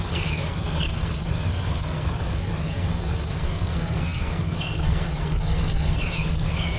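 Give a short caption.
Crickets chirping in a steady, evenly pulsed high trill, with short scattered bird chirps and a low rumble underneath.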